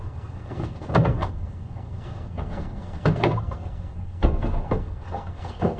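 Black plastic planter tubs being handled and set into holes cut in a plywood shelf: several hollow knocks and short scrapes of plastic on wood, the loudest about half a second in and again past the middle.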